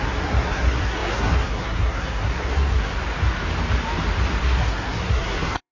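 Small waves washing onto a sandy beach, a steady surf hiss, with wind buffeting the microphone in low gusts. It cuts off abruptly to silence near the end.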